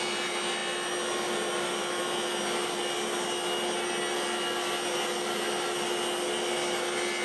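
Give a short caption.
Woodworking router running at a steady high-pitched whine while wood is fed past the bit, cutting moulding.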